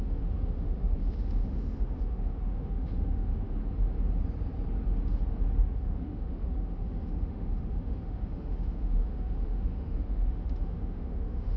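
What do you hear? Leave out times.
A steady low rumble from a car driving along a road, heard from inside the cabin: engine and tyre noise.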